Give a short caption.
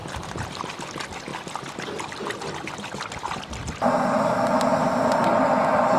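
Water bubbling and trickling in a cooking pot of meat, with scattered small clicks.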